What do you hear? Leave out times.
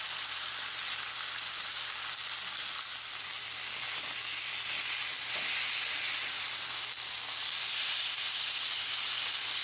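Marinated chicken breasts sizzling steadily in a smoking-hot, oiled cast-iron grill pan.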